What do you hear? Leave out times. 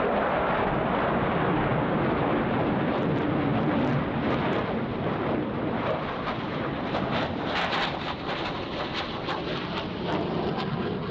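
Blue Angels F/A-18 Super Hornet jet noise from a pass.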